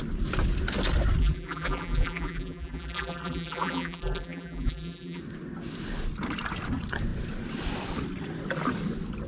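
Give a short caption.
Small fishing boat afloat at sea: a steady low rumble of water and wind on the microphone, broken by scattered knocks and clicks.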